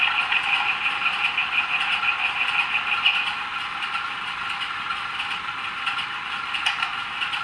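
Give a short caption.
A model diesel locomotive's sound decoder playing diesel engine running sound through the model's tiny speaker, thin and without bass.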